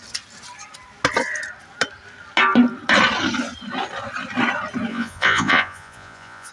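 Metal ladle stirring rice into boiling water in a large aluminium cooking pot, with irregular clinks and scrapes of metal on the pot.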